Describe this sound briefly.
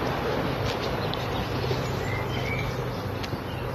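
Songbirds chirping and trilling over a soft outdoor hiss.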